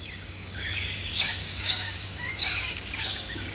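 Birds calling: a run of short, repeated chirps and sweeping whistles, over a low steady hum.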